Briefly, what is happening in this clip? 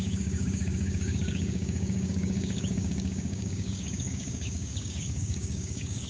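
Rural pond-side ambience.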